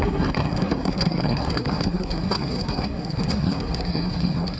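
Flex-wing microlight trike's engine running steadily at low power, a constant drone with a thin high whine above it, as the trike rolls across grass.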